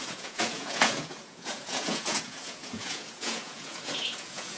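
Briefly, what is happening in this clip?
Wrapping paper crackling and tearing in a string of short rustles as a small dog pulls at a wrapped present with its mouth.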